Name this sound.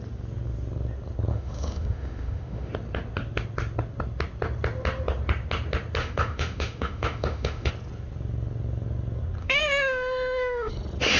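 cat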